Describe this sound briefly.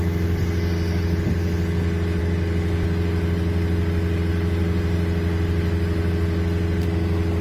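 Boat engine running steadily under way.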